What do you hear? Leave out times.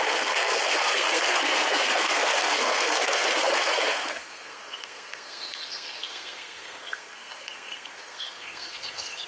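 Fast, shallow river water rushing over a stony riffle: a steady watery rush.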